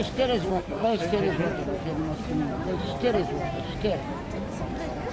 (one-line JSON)
{"title": "Krupówki Zakopane", "date": "2011-07-18 15:11:00", "description": "oscypki street seller", "latitude": "49.29", "longitude": "19.96", "altitude": "846", "timezone": "Europe/Warsaw"}